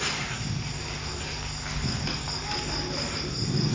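Crickets chirping steadily in the background, a constant high-pitched trill over a low hum.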